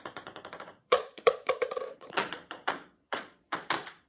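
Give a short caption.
Ping pong balls clicking against a table tennis table and paddle in quick runs of bounces, some hits ringing briefly.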